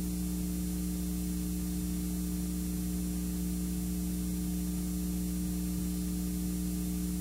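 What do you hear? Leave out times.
Steady electrical hum.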